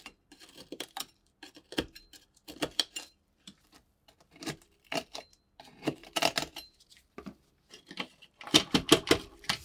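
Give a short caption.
Flat steel scraper scraping thick, flaking rust off the rusted tubular body of a 1920s kitchen scale: a crunchy scraping in repeated strokes with short pauses.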